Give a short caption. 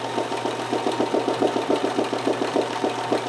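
Kenmore 158.1914 sewing machine running steadily at speed while stitching free-motion zigzag: a rapid, even patter of needle strokes over a constant motor hum.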